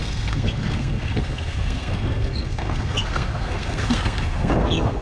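Steady wind rumble on the microphone over water lapping and splashing against a small rowing boat.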